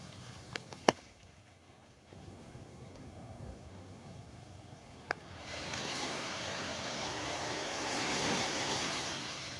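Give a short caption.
Small waves washing up a shell-strewn beach.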